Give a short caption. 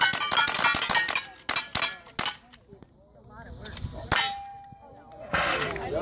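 Strings of rapid gunshots with steel plate targets ringing after the hits, coming in several groups with short pauses between them.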